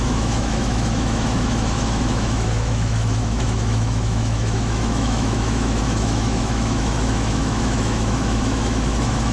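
Tractor engine running steadily with a constant low drone while a shredder chops sunflower stalks.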